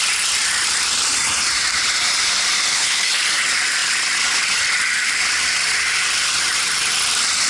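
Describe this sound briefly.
Racing kart engine running at speed, heard through a helmet-mounted camera under a loud, steady hiss of wind noise.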